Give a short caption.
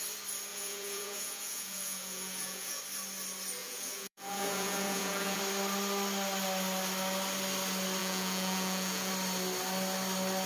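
Electric palm sander running steadily as it sands the joints of a fiber-board ceiling to level them.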